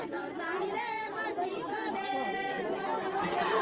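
A group of high women's voices singing together, some notes held for a moment, over the chatter of a crowd.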